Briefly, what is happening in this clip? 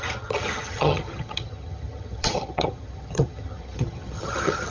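Hands pressing and smoothing a washi sticker strip onto a paper planner page: scattered light taps and paper rustles.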